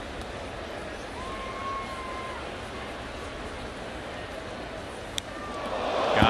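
Ballpark crowd murmur, then a single sharp crack of the bat hitting the pitch about five seconds in. The crowd swells into cheers and shouts right after.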